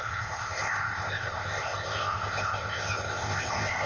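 Sonalika Sikander tractor's diesel engine running steadily under load while pulling a tillage implement through soil, getting gradually louder as it comes closer.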